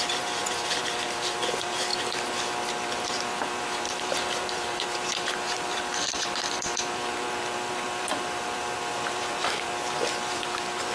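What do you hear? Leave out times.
Gasoline draining out of a Tecumseh lawnmower carburetor's float bowl and dripping into a glass jar, with scattered clicks and knocks of the carburetor and tools being handled.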